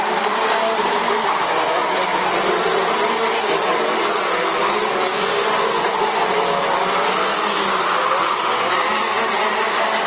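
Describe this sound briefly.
Several KZ125 shifter karts' 125 cc two-stroke engines racing at high revs, their overlapping pitches rising and falling as the karts accelerate and brake through the corners.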